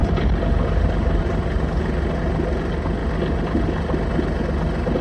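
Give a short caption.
Mitsubishi Fuso Aero Star (PJ-MP37JK) city bus's diesel engine idling at a standstill: a steady low rumble.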